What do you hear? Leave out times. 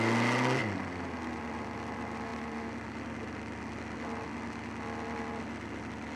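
Formula Ford race car engine heard onboard.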